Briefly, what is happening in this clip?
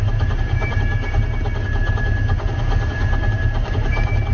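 Steady wind rumble on the microphone of a camera riding on a moving miniature train's locomotive, over the train's running noise, with faint high squeaky tones coming and going.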